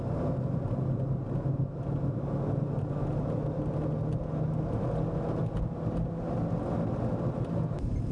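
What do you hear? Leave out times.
Renault Sandero on the move: steady road and tyre noise with a droning hum, which the owner puts down to a worn wheel hub bearing.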